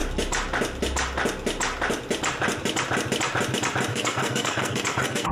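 Habraken heavy-duty industrial sewing machine stitching leather: a rapid, even clicking of the needle strokes. About a second before the end it changes abruptly to a duller, muffled knocking.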